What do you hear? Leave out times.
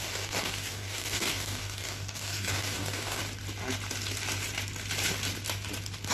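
Plastic crinkling and rustling, irregular and continuous, as a black plastic bag is handled and plastic-wrapped packs of disposable face masks are pulled out and set down.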